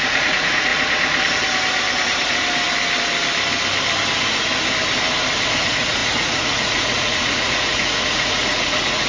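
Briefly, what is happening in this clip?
Home-built sawmill saw running and ripping lengthwise through a large timber.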